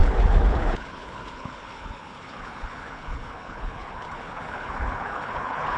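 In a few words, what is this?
wind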